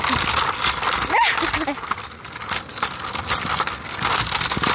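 Rustling, crackling handling noise from a phone's microphone as fingers shift and rub on the handheld phone, with a child's brief rising vocal sound about a second in.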